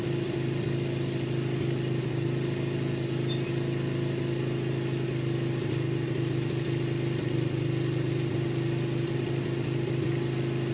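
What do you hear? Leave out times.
Riding lawn mower engine running steadily at an even speed.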